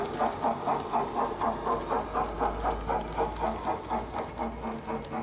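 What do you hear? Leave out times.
Bachmann 9F model steam locomotive's 'Wheeltappers' DCC sound decoder playing steam exhaust chuffs through a megabass speaker, over a steady hiss.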